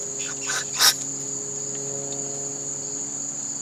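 Steady high-pitched insect trill, like crickets, over a faint low hum, with one short sharp noise about a second in.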